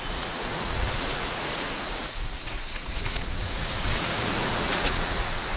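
Steady outdoor rushing noise with uneven low rumbles, and a few short, high insect chirps within the first second.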